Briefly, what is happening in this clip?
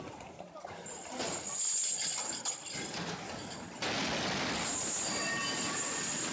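People shouting and calling out as a crane loses control of a suspended truck, with a steady machine hum underneath.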